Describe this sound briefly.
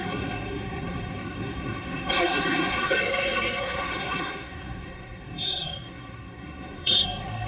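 Tractor horns tooting as tractors drive past: a short blast.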